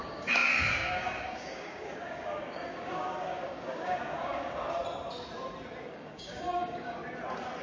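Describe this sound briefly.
Basketball bouncing on a hardwood gym floor amid echoing crowd chatter.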